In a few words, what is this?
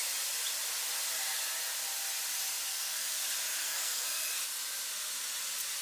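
hiss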